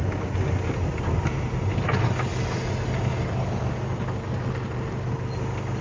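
A motor vehicle's engine running low and steady, with a brief high squeak about two seconds in; the sound cuts off suddenly just before the end.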